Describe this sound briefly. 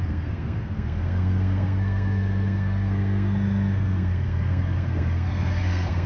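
Steady low engine drone of a vehicle riding through city traffic among motorbikes and auto-rickshaws, rising and easing a little as it speeds up and slows, over a haze of road and tyre noise.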